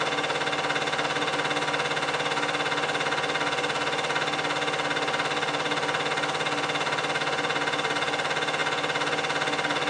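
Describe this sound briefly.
8mm film projector running, its motor and film transport making a steady, unchanging mechanical hum with several held tones.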